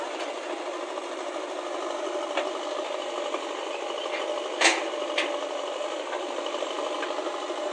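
Diesel engines of a JCB backhoe loader and a Massey Ferguson tractor running steadily as the backhoe works its digging arm, with a few light clicks and one sharp knock about four and a half seconds in.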